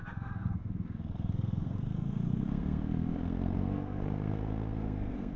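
Vespa scooter's single-cylinder four-stroke engine pulling away and accelerating. Its pitch rises over about three seconds, then holds and eases off slightly near the end.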